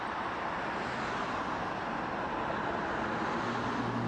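Road traffic noise: a steady hiss of passing cars. A low engine hum from a nearby vehicle comes in about three seconds in and grows louder near the end.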